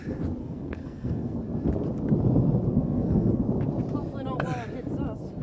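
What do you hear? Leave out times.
Thunder rolling from a nearby storm.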